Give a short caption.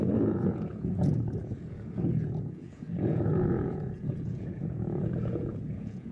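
Lions feeding at a fresh warthog kill, growling at each other as they compete over the carcass.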